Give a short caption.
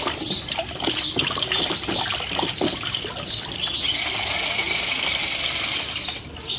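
Water splashing and churning around the spinning wheels of an RC crawler truck held upside down in a tub of water.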